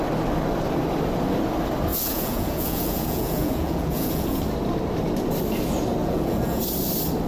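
MTR Light Rail Phase 1 light rail vehicle rolling past close by: a steady rumble of wheels and running gear on the track, with several short high-pitched wheel squeals about a second apart.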